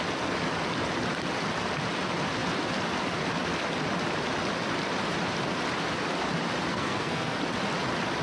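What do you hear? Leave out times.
Rushing water of a mountain stream, running loud and steady.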